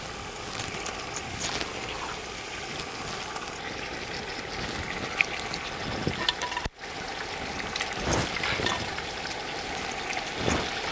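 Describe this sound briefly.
Country-chicken pieces frying in oil in an aluminium pot, a steady sizzle with scattered clinks of a utensil against the pot.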